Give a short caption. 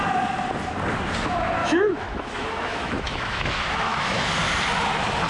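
Ice hockey play: skate blades cutting and scraping the ice, with thuds and clacks of sticks and puck and players' shouts.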